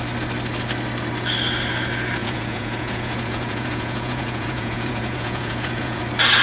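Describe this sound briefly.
Logan 10-inch lathe running with a steady hum while an internal thread is cut in a brass sleeve.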